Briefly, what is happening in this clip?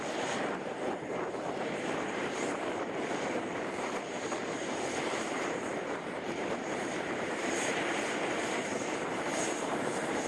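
Piper PA-46-500TP Meridian's single Pratt & Whitney PT6A turboprop running at taxi power.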